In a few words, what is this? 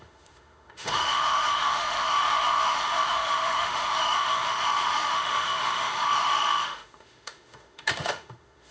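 can opener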